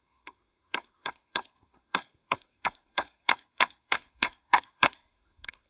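Claw hammer striking a fastener into the crossed wooden legs of a drum feeder, about thirteen sharp blows at a steady three or so a second, then one lighter tap.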